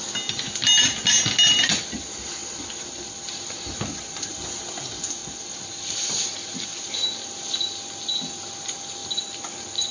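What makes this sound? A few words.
pressure cooker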